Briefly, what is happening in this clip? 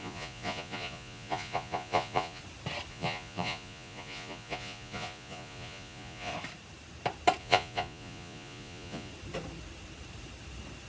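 A spatula scraping rice out of a bowl into a cooking pot: irregular scrapes, clicks and soft patter of grains, with a few sharper taps on the bowl or pot rim.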